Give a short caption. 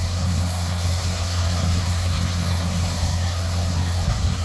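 Combine harvester's diesel engine running steadily while it unloads shelled corn into a grain cart: an even low drone with a faint regular pulse, unchanging throughout.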